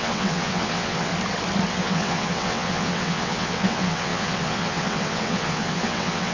Strawberry creek running through the Berkeley campus.. I was surprised to se a number of craw fish in it...